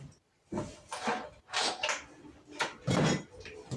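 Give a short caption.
Irregular knocks, scrapes and clatter of an IKEA flat-pack cabinet's panels and hardware being handled during assembly.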